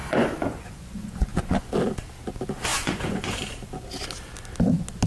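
Scattered light clicks, taps and rustles of hands handling and compressing a new hood gas strut at the hinge of a car's open hood, with a brief rustle about two and a half seconds in.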